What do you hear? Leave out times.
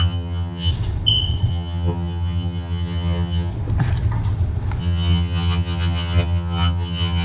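West Siberian Laika crunching dry kibble from a steel bowl: a steady run of crunches and clicks over a low hum.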